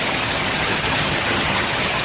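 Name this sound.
rain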